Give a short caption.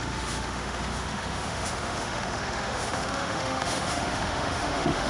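A parked minibus's engine idling steadily, a low continuous rumble.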